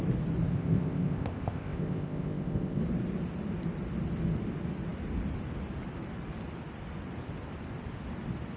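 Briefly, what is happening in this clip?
Summer thunderstorm.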